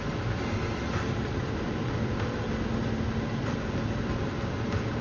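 Steady road and engine noise inside a car's cabin while driving on a freeway, a mostly low-pitched, even noise of tyres and engine.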